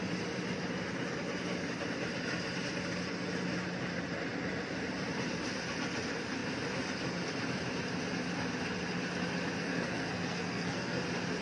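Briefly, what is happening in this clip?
Iseki HC80 combine harvester running steadily while it cuts and threshes rice.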